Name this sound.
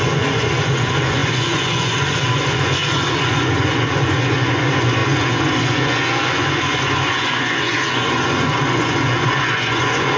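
race car engines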